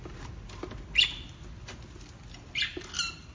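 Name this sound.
budgerigar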